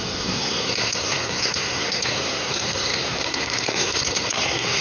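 Prawns in coconut-milk curry sizzling faintly in a wok as a spatula stirs them, with irregular light clicks and taps of the utensil against the pan.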